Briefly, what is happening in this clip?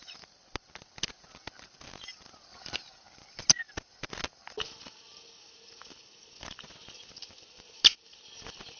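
Small clicks and rustling of thin insulated wires being handled and twisted together by hand for a splice, with a few sharper clicks.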